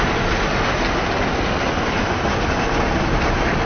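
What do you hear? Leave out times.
Heavy rain, a steady hiss of a downpour on the ground, in separate recordings cut together. The loud first stretch.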